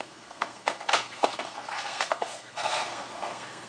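Cardboard packaging being handled as a magnetic-closure box is opened: a scattering of light taps and clicks with short rustles.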